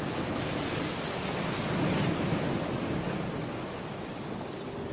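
Steady loud rushing noise, with a short low pitched tone about four and a half seconds in.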